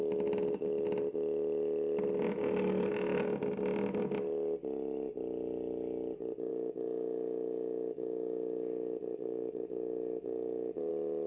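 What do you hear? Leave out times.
A bare woofer driver running off a JBL Charge 3 speaker's amplifier, playing sustained buzzy bass tones that change pitch a few times.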